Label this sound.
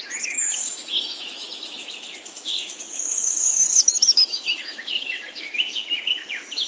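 bird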